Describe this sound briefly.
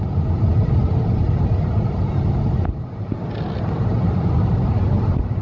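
Zamperla motorbike coaster train running along its steel track, a steady low rumble.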